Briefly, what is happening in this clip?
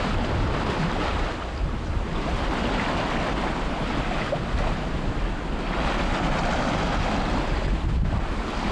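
Sea water rushing and splashing along the hull of a sailboat under sail.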